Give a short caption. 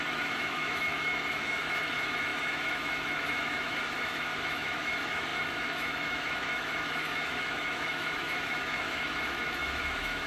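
Sixty-year-old Schaerer engine lathe running steadily, its headstock turning a heavy Ford F350 rear axle housing slowly at about 45 revs a minute, with a constant hum and a steady high whine from the drive.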